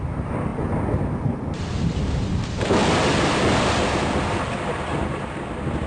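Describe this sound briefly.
Thunder rumbling and cracking with steady rain. The sound changes abruptly several times, jumping from one storm recording to the next.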